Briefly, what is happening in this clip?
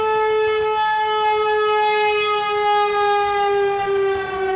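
Outdoor civil-defense warning siren sounding, as used to warn of tornadoes: one steady, loud wailing tone that slowly sinks in pitch.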